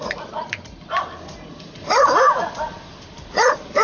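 A dog giving short barks, the loudest a cluster about two seconds in and another near the end.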